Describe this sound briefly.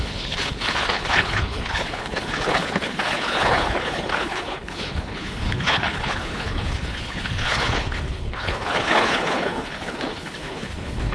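Wind rumbling on the microphone of a camera carried by a moving skier.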